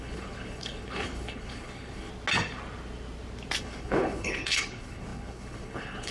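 Boiled crawfish being peeled by hand: a few sharp cracks and crunches of the shell, the loudest about two and a half seconds in and more around four to five seconds in.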